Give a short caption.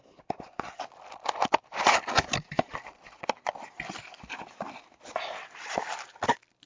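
A cardboard box being torn open by hand and a wrapped baseball pulled out.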